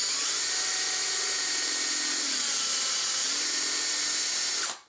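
Electric drill with a 3/16-inch bit running steadily as it drills out the head of a rivet-like trigger-group pin in a Saiga rifle's steel receiver; the bit is close to cutting through the head. The motor's pitch sags slightly in the middle as the bit bites, and it stops just before the end.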